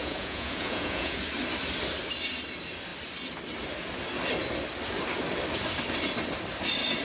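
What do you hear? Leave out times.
A Norfolk Southern train's cars rolling steadily past at close range: a continuous heavy rumble with high-pitched squealing from the wheels and irregular clicks and clatter over the rail joints.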